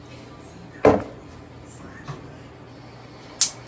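Gas range burner's spark igniter clicking rapidly, sharp clicks about four a second, starting near the end as the knob is turned to light the burner under the pot. Before that a single spoken word and quiet room.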